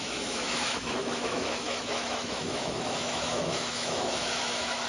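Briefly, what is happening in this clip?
Pet blow dryer running: a steady motor hum under a loud rush of air, the rush wavering as the nozzle moves over a wet dog's coat.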